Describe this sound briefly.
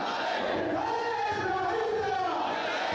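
A crowd chanting political slogans in unison. A short shouted phrase repeats over and over, with many voices overlapping.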